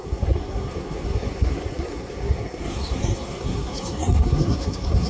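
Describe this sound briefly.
Wind buffeting the microphone with a steady rumble.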